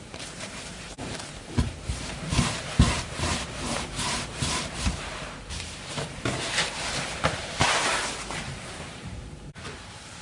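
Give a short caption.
Hands kneading and rounding a ball of soft dough on a tabletop: faint rubbing and patting with a few dull thuds.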